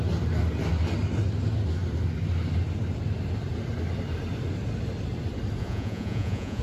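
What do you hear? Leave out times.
Freight cars of an intermodal train rolling past, their steel wheels running steadily on the rails.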